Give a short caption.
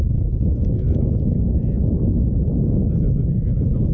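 Wind buffeting a GoPro Hero5 Black's microphone: a loud, steady low rumble, with faint voices now and then.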